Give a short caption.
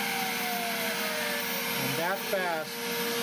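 LPKF 93s PCB milling machine drilling 0.5 mm holes: the high-speed spindle, run at 52,000 rpm, whines steadily over the rush of the dust suction, with faint regular ticking.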